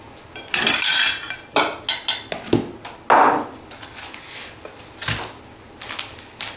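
A fork clinking and scraping on a plate as someone eats: a longer scrape about half a second in, then a scatter of sharp clinks, the loudest about three seconds in.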